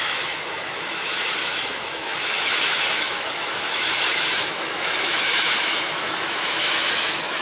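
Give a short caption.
BR Standard Class 2MT steam locomotive passing slowly with a freight train.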